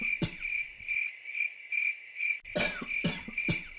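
A person coughing in short fits, a few coughs at the start and another fit of three coughs near three seconds in. Under them runs a steady high chirp, repeated about twice a second.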